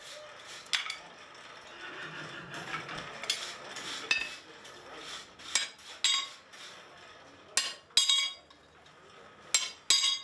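Hammer blows on a punch held in a horseshoe on an anvil: sharp, ringing metal strikes, spaced irregularly and mostly coming in pairs in the second half, as the farrier punches nail holes in the shoe.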